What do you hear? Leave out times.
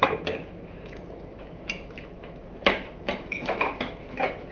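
Forks, knives and serving spoons clinking irregularly against china plates and serving dishes as food is served and eaten.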